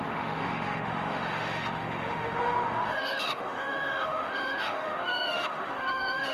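A steady low rumble that cuts off a little before halfway, then a bird calling over and over, about two calls a second, each call dropping and then holding its pitch.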